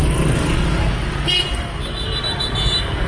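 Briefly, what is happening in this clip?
City street traffic: a steady low rumble of passing vehicles.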